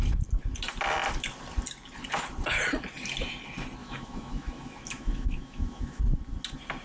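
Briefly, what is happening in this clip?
Close-up mouth and hand sounds of eating boiled crawfish: wet smacking and sucking, with shells cracking and scattered clicks and knocks.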